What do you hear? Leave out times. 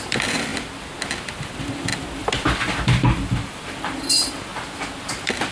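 A British Shorthair kitten playing with a ribbon wand toy and plastic toys: irregular light clicks, taps and knocks.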